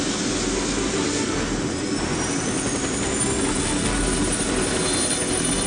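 Helicopter running: a steady low rotor and engine drone, with a high whine that rises from about two seconds in.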